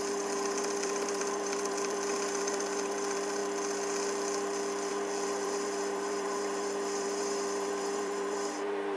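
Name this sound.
metal lathe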